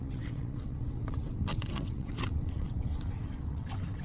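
A motor engine running steadily at a low hum, with a few light scrapes and clicks about two seconds in.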